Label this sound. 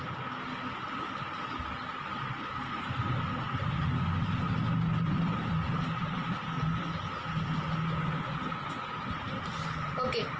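background noise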